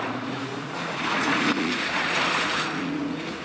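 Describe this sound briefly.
Rally cars passing one after another at full throttle: a Subaru Impreza, a BMW 3 Series coupe and a Toyota GR Yaris. Each engine revs up and drops back repeatedly through gear changes.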